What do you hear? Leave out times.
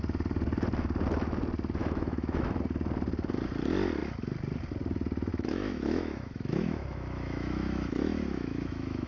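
Dirt bike engine running under way, its pitch rising and falling several times as the rider works the throttle, picked up by a helmet-mounted camera.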